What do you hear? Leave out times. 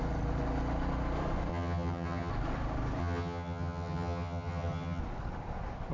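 Royal Enfield Classic 350's single-cylinder engine running steadily as the motorcycle rides through town traffic, picked up by a camera on the rider's helmet.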